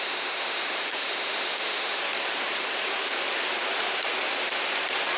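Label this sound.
station ambience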